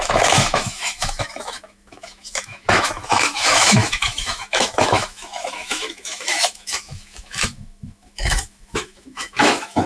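Cardboard trading-card box being opened by hand and its wrapped card packs pulled out and handled: irregular crinkling and rustling, with a few sharper knocks as packs and box are set down.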